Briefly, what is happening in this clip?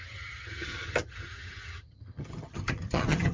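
Code entered on a smart deadbolt's keypad: six short high beeps.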